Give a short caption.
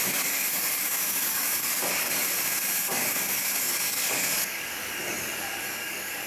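CNC laser cutter cutting 2 mm stainless steel sheet: a loud, steady hiss from the cutting head.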